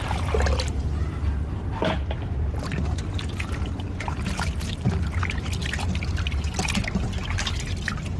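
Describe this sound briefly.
Water splashing and trickling as raw shrimp are washed by hand in a basin.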